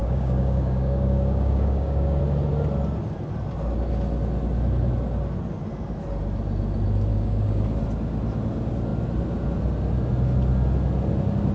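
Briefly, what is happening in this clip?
Diesel engine of a loaded timber truck running on the road, its note shifting as it pulls.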